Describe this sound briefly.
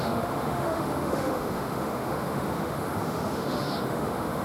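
Steady outdoor background rumble, even throughout, with two brief runs of high, falling chirps.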